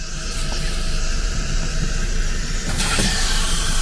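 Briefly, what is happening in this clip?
Air hissing through a leaking vacuum breaker in a railway carriage's vacuum system while the vacuum pump runs. The breaker is not closing at all.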